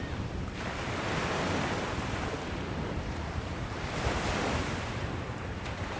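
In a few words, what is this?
wind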